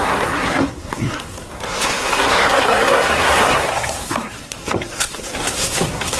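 Vertically sliding chalkboard panels being moved on their tracks: two long sliding runs, one at the start lasting about a second and a half and another from about one and a half to four seconds in, followed by a few light knocks.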